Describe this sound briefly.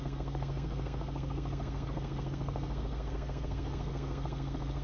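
Helicopter in flight, heard on board: a loud, steady drone from the rotor and engine, with a constant low hum that holds one pitch throughout.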